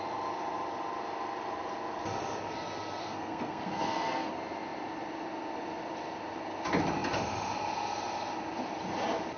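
Upstroke press brake running with a steady hum. Several short whirring moves come and go over it, and there is one sharp knock about six and a half seconds in.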